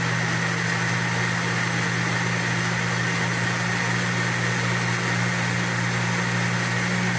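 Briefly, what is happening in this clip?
A few light clicks and knocks.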